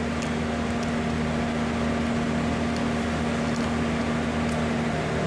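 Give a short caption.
A steady mechanical hum of running machinery.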